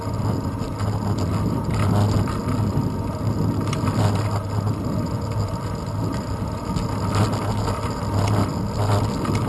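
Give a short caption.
Bicycle riding over asphalt, heard through a handlebar-mounted GoPro Hero 2 in its housing: a steady low rumble of wind and road vibration, with scattered knocks from bumps in the road.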